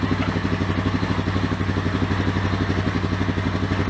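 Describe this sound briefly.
Honda Rancher ATV's single-cylinder engine idling steadily.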